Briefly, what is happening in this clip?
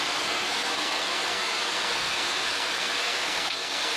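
Steady rushing roar of air in a Boeing 737-800 cockpit as the landing gear comes down, the airflow noise having swelled up with the gear extension.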